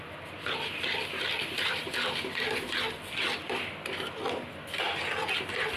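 A metal spatula stirring sugar into thickened reduced milk in a metal kadhai, scraping against the pan in quick strokes about three a second, starting just under a second in.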